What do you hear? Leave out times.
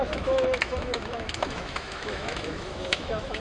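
Men's voices talking and calling out on an open pitch, with scattered sharp slaps of hands as the two teams high-five and shake hands before kick-off.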